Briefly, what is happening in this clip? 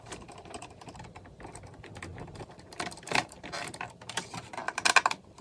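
Irregular light clicks and taps of plastic fender flares being pressed into place and small screws being driven by hand with a screwdriver into an RC truck body, with a few sharper clicks now and then.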